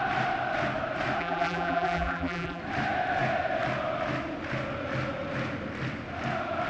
Bayer04 Leverkusen gegen Werder Bremen (1:0), Supporters, Fußballspiel, Fans singen
Leverkusen, Deutschland, 18 August 2011